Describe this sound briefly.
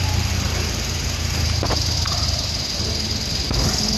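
Insects trilling steadily in the background, a high thin continuous sound.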